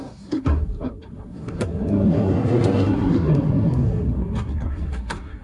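2016 Ford Transit's sliding side door being unlatched with a loud clack, then rolled open along its track with a long rumble that swells and fades, with a few more clicks near the end.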